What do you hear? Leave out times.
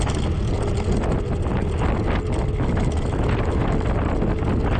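Steady rush of wind and road noise from an MS Energy X10 electric scooter riding along a street at speed, with a thin whine underneath that drifts slowly up and down in pitch.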